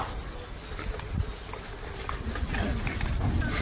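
A pack of street dogs jostling and making small sounds as they are fed by hand, over a steady low rumble with scattered short clicks.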